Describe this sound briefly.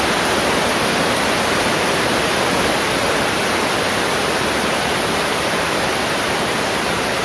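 Heavy rain falling steadily, a dense, even hiss with no thunder.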